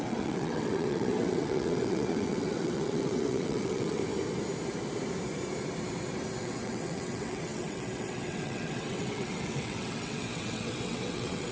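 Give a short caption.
The Rolls-Royce Allison turboshaft engine of an MTT Y2K turbine superbike running: a steady loud rush with a thin high whine.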